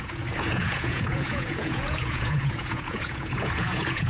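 Lake water lapping and churning around a pedal-powered water bike as it is pedalled along, with a steady low rumble underneath and a brief knock near the end.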